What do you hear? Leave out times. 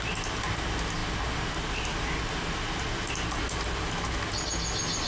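Computer mouse clicks and scroll-wheel ticks, scattered and light.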